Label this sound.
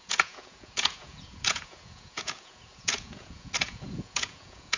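strikes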